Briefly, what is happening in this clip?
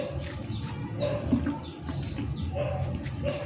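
Small birds chirping in the background.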